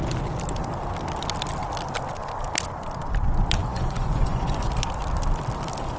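Scrap-wood fire crackling, with scattered sharp pops; the two loudest come a little before the middle.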